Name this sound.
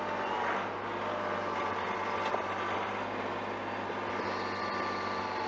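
tractor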